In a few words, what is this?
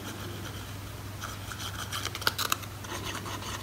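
paper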